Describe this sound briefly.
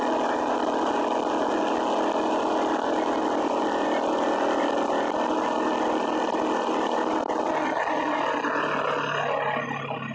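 Small gas engine of a motorized bicycle running steadily at cruising speed, with wind and rolling noise.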